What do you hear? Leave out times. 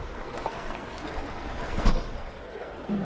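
Shallow creek water running and trickling over rocks around the wader's feet.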